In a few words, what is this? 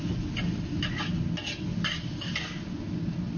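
wok stirring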